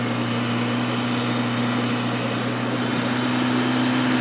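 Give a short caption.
All-terrain vehicle's engine running steadily while under way.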